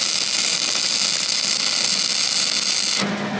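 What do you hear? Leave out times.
Hobart 140 MIG welder laying weld onto a steel shear blade.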